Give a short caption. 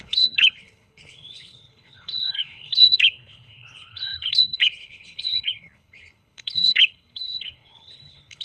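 Caged prenjak singing energetically.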